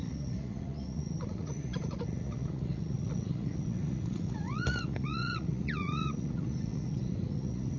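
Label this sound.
monkey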